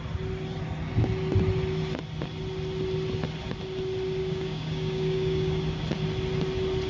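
Airliner engines heard from inside the cabin as the plane rolls along the runway for take-off: a steady hum with a low drone beneath it, broken by a few short knocks from the wheels and airframe.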